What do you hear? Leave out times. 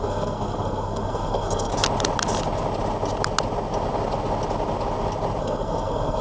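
Semi truck's diesel engine idling steadily, heard from inside the cab.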